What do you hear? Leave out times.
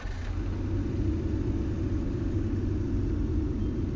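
A steady low vehicle engine rumble.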